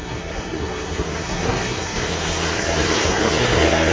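Car on the move: steady engine and road noise, growing a little louder toward the end.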